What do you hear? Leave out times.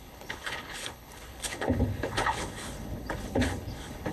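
Irregular knocks and clunks of timber and hardware being handled on a wooden deck frame.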